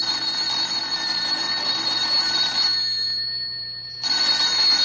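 Telephone bell ringing in a 1947 radio recording, the sign of an incoming call. It gives one long ring of about three seconds, pauses for about a second, then starts a second ring a little past four seconds in.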